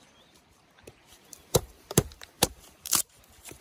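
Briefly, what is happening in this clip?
A fixed-blade knife chopping into a dry stick against a log: more than a dozen sharp wooden knocks in irregular bunches.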